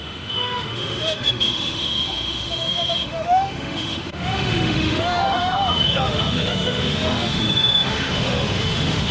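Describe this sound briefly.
Motor scooters and motorcycles riding in a dense street procession, with horns tooting and people shouting over the traffic noise.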